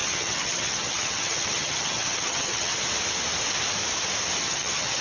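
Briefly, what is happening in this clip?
Water of a narrow mountain waterfall pouring down a rock face and splashing, a steady rushing noise.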